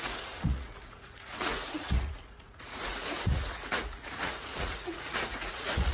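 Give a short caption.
Large brown paper bag rustling and crinkling in repeated bursts as it is swished and dragged across the floor, with scattered soft thumps.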